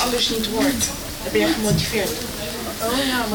Uilebomen, Den Haag, Nederland - Conversations in the library
People talking in our Central Public Library.
Nederland, European Union